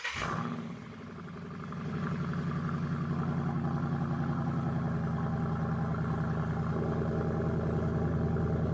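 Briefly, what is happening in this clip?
Ford Mustang Boss 302's 5.0-litre V8 just after a cold start on the silver key: it dips for a moment.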